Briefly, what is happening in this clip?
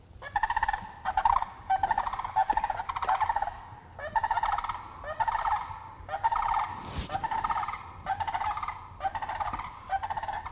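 Wild turkeys calling.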